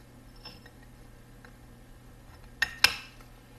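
Aluminium clutch pressure plate being fitted onto a motorcycle clutch pack, metal on metal: faint handling, then two sharp clinks about two and a half seconds in, a quarter second apart, the second louder, as the plate seats.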